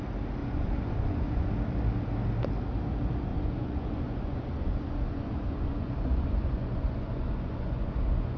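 Miniature Stirling engine model running steadily in a toy tracked tank, a continuous low mechanical hum, with one sharp click about two and a half seconds in.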